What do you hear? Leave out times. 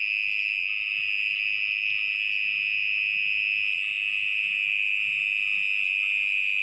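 Mole cricket singing from its burrow.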